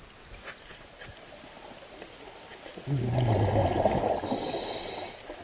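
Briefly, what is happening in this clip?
Underwater, a diver breathing through a hookah regulator.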